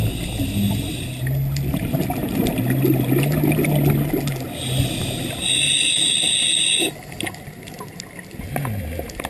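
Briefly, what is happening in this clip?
Scuba diver breathing through a regulator underwater, heard through a camera housing.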